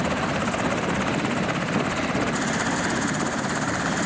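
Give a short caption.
Black Hawk helicopter running on the ground with its rotor turning: a steady, dense rush of rotor and turbine noise.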